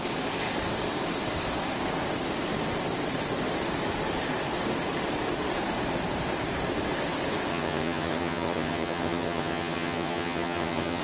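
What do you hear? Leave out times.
Jet engines of carrier-based F/A-18 fighters running on the flight deck: a loud, steady roar with a high whine.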